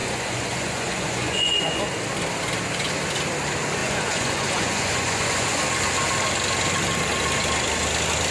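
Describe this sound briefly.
Tractor engine and motorcycles driving through floodwater.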